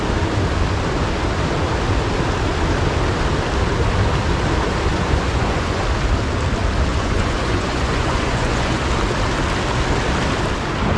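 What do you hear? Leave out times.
Fast-flowing river rapids rushing steadily.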